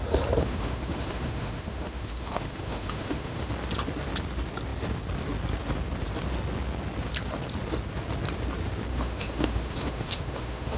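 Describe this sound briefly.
Close-up eating sounds: chewing and slurping noodles and spicy soup broth, with scattered clicks of a metal spoon and fork against a ceramic bowl.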